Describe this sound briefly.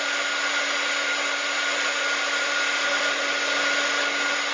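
Handheld heat embossing gun running steadily, a fan whir with a constant low hum and a higher whine, as it heats embossing powder on a coloring page.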